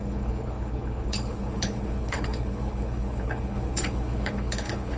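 Open-end wrenches clicking against a brass compression nut and shut-off valve as the nut is snugged down: a few light, irregular metal ticks over a steady low hum.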